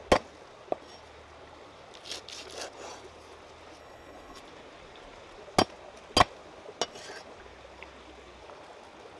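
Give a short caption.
A cleaver chopping lemongrass and shallots on a wooden chopping board.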